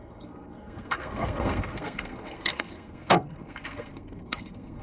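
Car on the road heard from its dash camera: steady road noise, a surge of rushing noise about a second in, then a few sharp knocks and clatters, the loudest a little past three seconds in.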